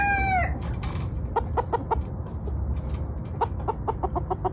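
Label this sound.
chicken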